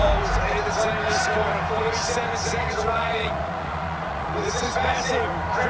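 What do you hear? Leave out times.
Australian rules football TV broadcast audio: commentators talking at a lower level than a close voice would be, over a steady low electrical hum.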